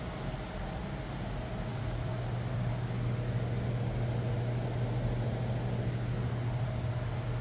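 A large air conditioner running: a steady low hum over a rushing noise, the hum growing louder about one and a half to two and a half seconds in.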